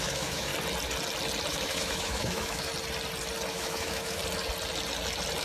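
Coconut milk simmering and bubbling in a wok of malunggay leaves, a steady hiss as the sauce cooks down, with a faint steady tone underneath.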